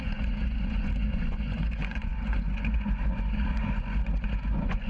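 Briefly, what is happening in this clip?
Loud, steady wind buffeting on a bike-mounted action camera, mixed with the rumble of a Yeti mountain bike's knobby tyres rolling over rocky dirt trail and frequent small rattles and clicks from the bike.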